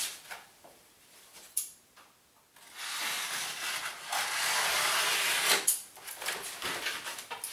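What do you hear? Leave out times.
Roll of wallpaper rustling and crackling as it is unrolled, handled and rolled up on a wooden pasting table, in uneven bursts with short pauses and the odd tap of the roll on the bench.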